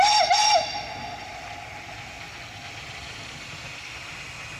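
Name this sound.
steam locomotive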